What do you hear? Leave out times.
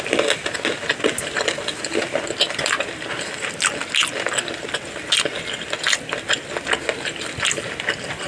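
Close-up eating sounds of chicken curry and rice eaten by hand: irregular wet chewing, lip smacks and the squelch of rice and gravy worked between the fingers.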